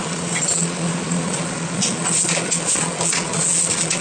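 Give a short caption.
Small clay diyas knocking and clinking against one another and against a plastic colander and bowl as they are washed in water, many short irregular knocks throughout, over a steady low hum.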